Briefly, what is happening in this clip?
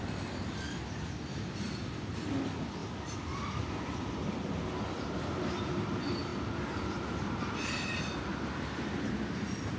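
Freight cars (covered hoppers and tank cars) rolling past.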